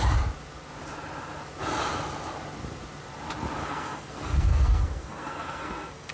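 A person breathing heavily close to the microphone, about three breaths. The first, at the start, and the loudest, about four seconds in, each come with a low thump.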